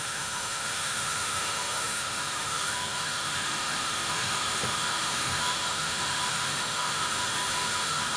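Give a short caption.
Band sawmill running with its blade cutting lengthwise through a large pine log: a steady mechanical running sound with a hiss and a few held tones, even in loudness throughout.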